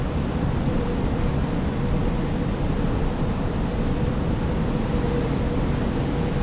Europa - Fairy to Norway
The recording is of an engine, that is not only nice to listen to but also makes quite a show, as it pumps alot of Water into the air.